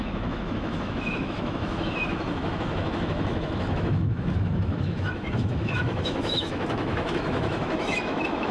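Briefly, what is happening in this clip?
A small narrow-gauge steam locomotive working along the line, its exhaust and wheels on the rails growing steadily louder as it comes closer.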